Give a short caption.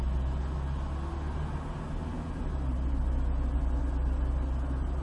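Driving noise of a car heard from inside the cabin.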